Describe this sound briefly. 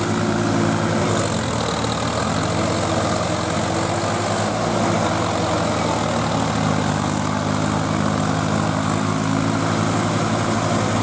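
Swaraj 855 FE tractor's diesel engine running hard under load as it pulls through deep mud, its engine speed rising and falling.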